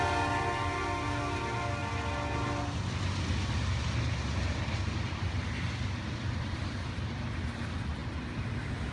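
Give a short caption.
Norfolk Southern diesel freight locomotive sounding its horn for a grade crossing: a long blast, a short one.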